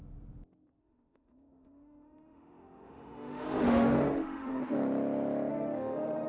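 2015–2017 Ford Mustang GT's 5.0 L V8 with a Borla Touring cat-back exhaust, a mild growl, accelerating hard from a standing start. The engine note rises to its loudest about four seconds in as the car passes, then a gear change brings a short dip and drop in pitch before it pulls on, slowly fading.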